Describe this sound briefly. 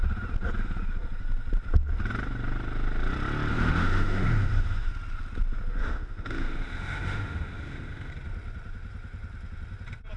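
ATV engine running at low speed as the quad works through deep mud.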